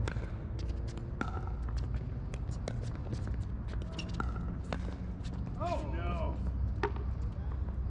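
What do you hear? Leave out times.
Pickleball rally: sharp pops of composite paddles striking the hollow plastic ball, about a dozen irregularly spaced hits.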